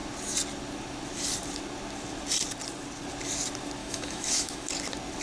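1992 Donruss baseball cards being thumbed through, each card sliding off the stack with a soft papery swish about once a second, over a faint steady hum.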